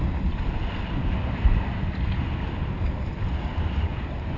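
Wind buffeting the camera microphone, a steady low rumble, with one thump about one and a half seconds in.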